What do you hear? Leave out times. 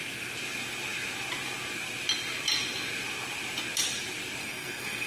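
Metal hand tools clinking against the steel clamping hardware of a milling machine setup.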